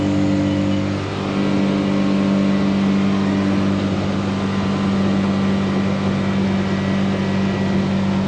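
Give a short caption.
Suzuki 150 four-stroke outboard running steadily at high revs under way, near the top of its range, which the owner takes as a sign that the propeller pitch is too low.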